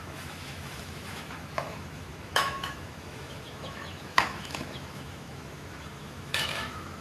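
Steel serving spoon scraping and clinking against the side of an aluminium cooking pot as cooked biryani rice is turned over. There are about four separate clinks a second or two apart, one ringing briefly.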